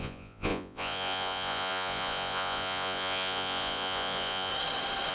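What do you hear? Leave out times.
Electric hand blender with a mini chopper bowl attachment running, grinding peanuts and sesame seeds. It makes a steady motor whine, and the goal is for the nuts to release their oil.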